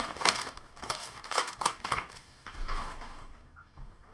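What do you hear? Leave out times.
Trading card box packaging being torn open and crumpled by hand: an irregular string of crackles, rustles and sharp snaps.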